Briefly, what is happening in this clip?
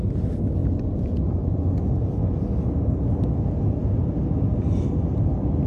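Steady low rumble of a car's cabin noise, heard from inside the car.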